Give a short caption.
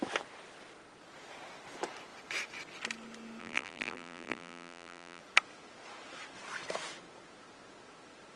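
Scattered sharp ticks and clicks from a Tesla while a software update installs.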